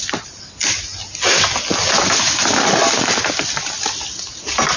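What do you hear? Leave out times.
A long pole sickle cuts into an oil palm crown during fruit harvesting.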